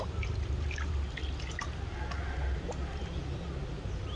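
A live duckling paddling and dabbling at the water's edge: small scattered splashes and wet clicks over a low steady rumble, with one short rising chirp near the end.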